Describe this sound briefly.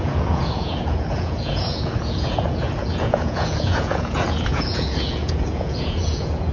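A horse loping around barrels on soft arena dirt, its hoofbeats dull thuds in the footing.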